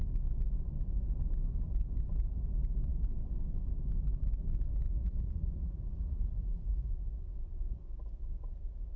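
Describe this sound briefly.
Car driving, heard from inside the cabin: a steady low rumble of engine and road noise.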